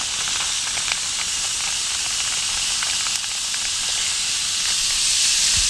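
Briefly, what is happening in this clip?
Pieces of chicken and shiitake mushrooms sizzling in a steel frying pan, a steady hissing sizzle that changes in strength a few times.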